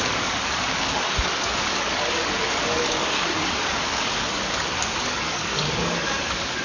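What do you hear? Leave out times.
Rain falling steadily on shallow floodwater, an even hiss throughout.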